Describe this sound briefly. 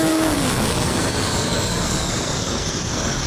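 Skyhunter RC plane's electric pusher motor and propeller, picked up by the onboard camera: a steady, loud hum with wind rushing over the microphone.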